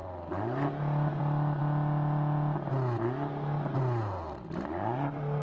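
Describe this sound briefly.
BMW XM's twin-turbo V8 revved while parked: a series of throttle blips, each rising and falling in pitch.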